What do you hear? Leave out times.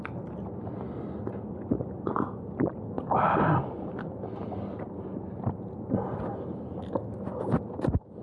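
Close-miked eating sounds: slurping and chewing thick fried udon noodles.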